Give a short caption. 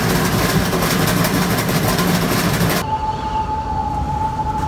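Hurricane-force wind roaring steadily, with a low hum and a howling tone running through it, heard at a closed double door.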